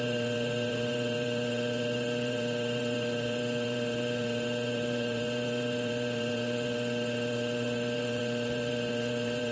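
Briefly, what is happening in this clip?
Electric potter's wheel motor running at a constant speed, a steady hum made of several unchanging tones.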